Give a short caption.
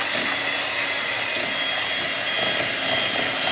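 Electric hand mixer whipping egg whites and sugar in a plastic bowl towards a thick foam.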